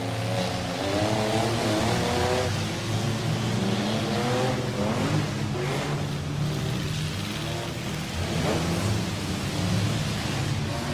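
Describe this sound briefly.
Several demolition derby mini trucks' engines running and revving at once, their pitches rising and falling unevenly over a steady low engine drone.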